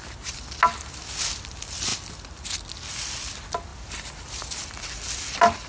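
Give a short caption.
Rustling and footsteps in dry leaf litter as a canvas chair seat and a wooden pole are handled and the pole is fed through the seat's bottom loop.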